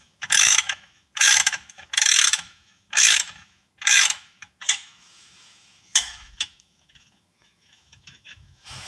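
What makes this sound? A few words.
ratchet wrench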